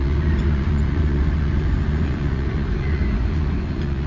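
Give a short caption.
Small diesel locomotive's engine running steadily at low speed as the train moves along, its drone slowly fading as it pulls away.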